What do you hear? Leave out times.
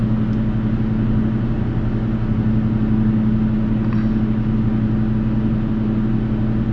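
Space heater running through its heating cycle: a steady, even low hum.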